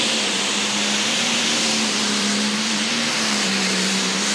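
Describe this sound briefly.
A limited pro stock pulling tractor's turbocharged diesel engine running flat out down the track at a steady pitch.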